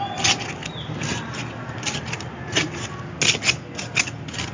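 Short, irregular scratching and scraping of a small hand tool digging into soft soil, a dozen or so separate scrapes with quiet gaps between them.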